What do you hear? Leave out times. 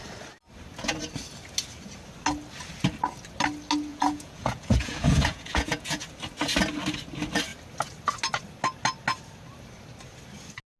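Metal pan, utensil and stainless steel mug clinking and tapping as they are handled, in scattered sharp knocks with several quick runs of clicks.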